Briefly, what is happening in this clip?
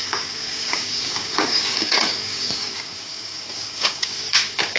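Scattered plastic clicks and knocks as a black plastic defrost drip tray is handled and seated on top of a refrigerator compressor.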